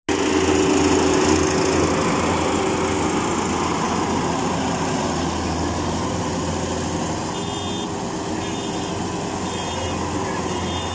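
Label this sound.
combine harvester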